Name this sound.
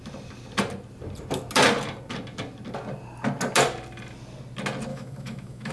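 pliers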